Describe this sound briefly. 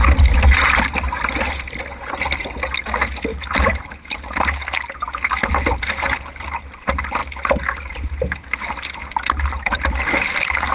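Surf and whitewash rushing over a GoPro camera housing on the nose of a surfboard, with a deep rumble of water buffeting the housing.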